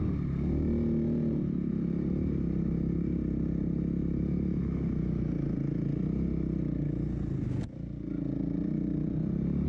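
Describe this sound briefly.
Snowbike engine running under load.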